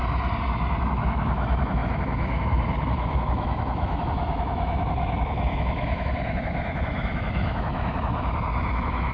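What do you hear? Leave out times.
HO scale model train running, heard from a camera riding on the flatcar pushed just ahead of the locomotive: the wheels roll on the track and the locomotive's motor runs, making a steady rolling noise.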